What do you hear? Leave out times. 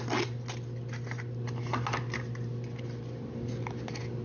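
A blue plastic Mini Brands capsule being handled and pried apart: clicks, snaps and plastic rubbing, with wrapper crinkling.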